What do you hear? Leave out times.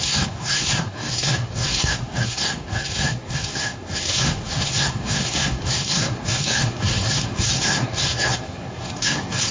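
Stone roller rubbed back and forth on a shil grinding slab, crushing dried fish, onion and garlic into a paste: quick rhythmic rasping strokes of stone on stone.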